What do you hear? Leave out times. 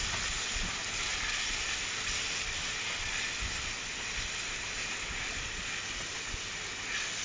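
Sliced onions and garlic paste sizzling steadily in oil in an aluminium kadhai over a gas flame, with occasional knocks and scrapes of a wooden spoon stirring them against the pan.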